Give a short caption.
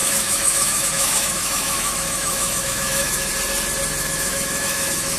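Homemade rotary drum sieve (trommel) running, its steel-mesh drum turned by an electric motor through a V-belt and large pulley.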